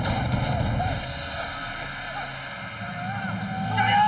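Off-road side-by-side buggy's engine running with a low rumble, louder in the first second, dipping in the middle and building again near the end, with a few short shouts over it.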